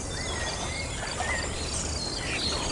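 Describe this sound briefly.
Nature ambience of birds calling over the steady, pulsing chirr of insects: short whistled bird notes early on.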